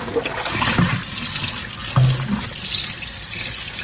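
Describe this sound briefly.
Kitchen tap running into a bowl in a stainless steel sink, with splashing as raw beef liver is rinsed and squeezed in the water.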